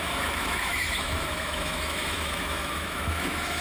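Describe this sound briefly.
Go-kart motor running at speed, its pitch rising and falling as the kart speeds up and slows through the corners, with heavy low wind rumble on the microphone.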